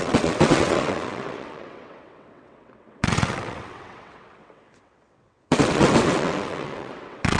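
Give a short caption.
Pyroland Alpha Edison 30 mm fan cake firing shot after shot.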